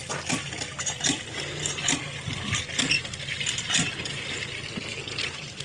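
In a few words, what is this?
clicks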